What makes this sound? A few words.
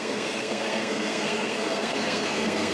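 freight train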